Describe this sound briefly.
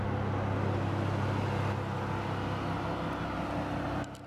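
Lexus IS sedan's engine idling steadily.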